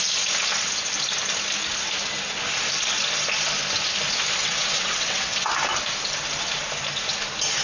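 Fish pieces frying in hot oil in a pan, a steady sizzle that starts suddenly. A couple of sharp clinks about five and a half seconds in are the loudest sounds.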